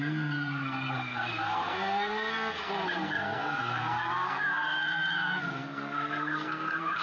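Autobianchi A112 and VW Lupo hatchbacks driven hard around a tight circuit: engines revving up and down several times with gear changes, and tyres squealing through the corners, the squeal strongest in the second half.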